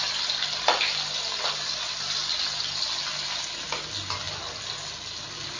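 Sliced onions sizzling in hot cooking oil in a non-stick karahi while being stirred with a wooden spatula. The spatula knocks against the pan a few times.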